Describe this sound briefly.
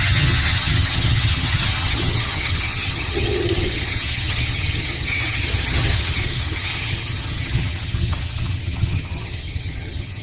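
Pancake batter sizzling in hot oil in a frying pan, loudest just after the batter goes in and slowly dying down.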